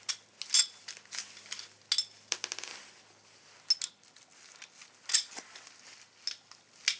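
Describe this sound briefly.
Steel balls of a 930-type CV joint clicking and clinking against the cage and races as they are worked back into the joint by hand: irregular sharp metallic clicks.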